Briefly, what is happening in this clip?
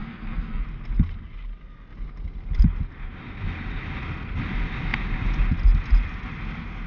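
Wind rushing over a helmet-mounted action camera's microphone, with the rumble of a downhill mountain bike's tyres on loose gravel and scattered knocks as the bike hits rocks.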